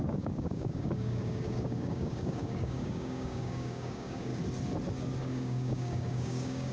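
Motorboat engine running with a steady low hum, with wind buffeting the microphone.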